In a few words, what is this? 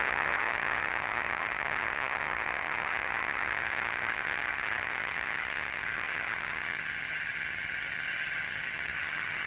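audience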